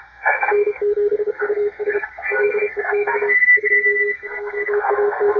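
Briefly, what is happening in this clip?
A Morse code (CW) pileup on the 40 m amateur band heard through a Malachite DSP SDR receiver: many stations keying at once at different pitches over band noise.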